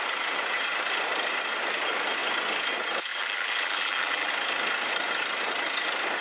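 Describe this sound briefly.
Truck-mounted borewell drilling rig drilling a water well: a loud, steady mechanical din of the rig running, with rock cuttings and water spraying out of the hole.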